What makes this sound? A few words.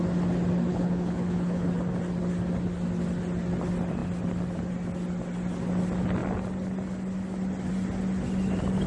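jet ski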